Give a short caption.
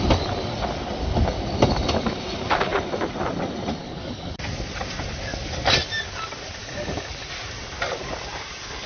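Narrow-gauge railway carriages rolling slowly past, a steady low rumble with many short clicks and clatters from the wheels and couplings.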